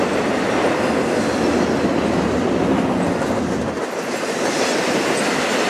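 Double-stack intermodal container train rolling past, a steady noise of steel wheels on rail from the passing well cars. The low rumble eases off about three and a half seconds in.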